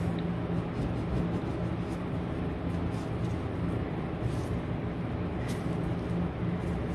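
A few faint light taps and rubs of thin wooden easel pieces being pressed and adjusted by hand on a table, over a steady low hum of room noise.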